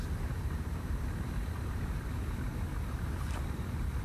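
Steady low rumble of distant motor traffic and engines, with a faint steady hum and a couple of faint brief ticks.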